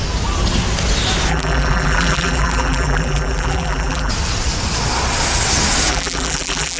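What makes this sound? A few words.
outdoor ambience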